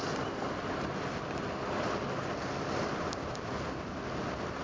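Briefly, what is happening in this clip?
Motorboat under way: the motor drones steadily, mixed with wind buffeting the microphone and the rush of water.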